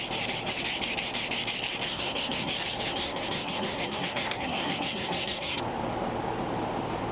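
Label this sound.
sandpaper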